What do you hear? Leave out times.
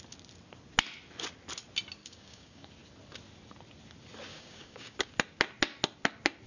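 Knapping tools tapping the edge of a cherty mudstone biface.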